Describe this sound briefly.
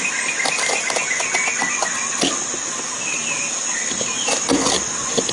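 Small gouge of a Flexcut Carvin' Jack folding carving tool cutting into a weathered wood block.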